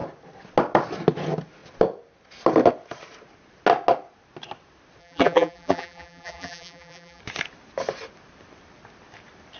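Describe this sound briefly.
Handling noise from unboxing a tablet: irregular knocks, taps and rustling as white cardboard box parts, a coiled USB cable and the tablet are picked up and set down on a wooden table.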